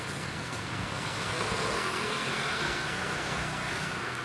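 Road traffic: a motor vehicle's engine running close by, swelling through the middle and easing off near the end, over a steady low hum.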